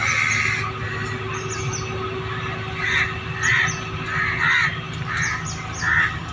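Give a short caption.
Crows cawing repeatedly.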